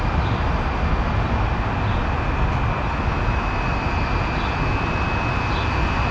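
Steady outdoor ambient noise with a heavy low rumble and a faint, thin steady high whine over it.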